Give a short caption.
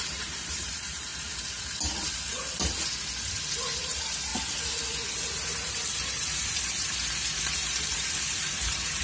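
Chicken drumsticks in thick masala gravy sizzling in a kadai as they are gently turned over by hand: a steady hiss.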